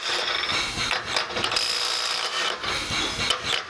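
Irregular metal clicks and clinks of steel sockets being handled and fitted onto bolts on a steel test plate.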